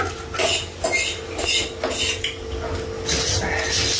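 Metal utensils clinking and scraping against steel dishes: a scatter of light, separate clinks over a faint steady hum.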